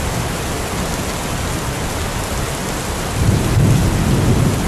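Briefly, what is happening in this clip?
Heavy rain falling steadily during a thunderstorm.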